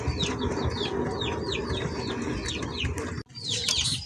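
Small birds chirping over and over: short, high, downward-slurred chirps, a couple each second, with a brief dropout a little before the end.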